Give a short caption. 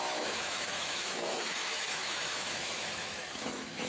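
Electric rotary hammer with a chisel bit running steadily as it chips a groove into the masonry at the base of a plastered wall.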